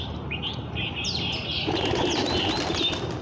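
Small birds chirping over and over in the background with short, high calls, and a brief rush of noise about halfway through.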